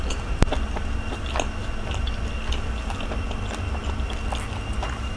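Close-miked chewing of a juicy bite of kielbasa sausage: wet mouth clicks and smacks scattered throughout, with a sharp click about half a second in.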